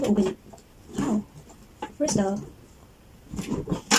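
A woman's voice in four short murmured utterances, with quiet pauses between them.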